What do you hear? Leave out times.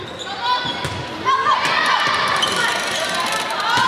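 Volleyball play in a gym: players' shouted calls and voices, with several sharp hits of the ball.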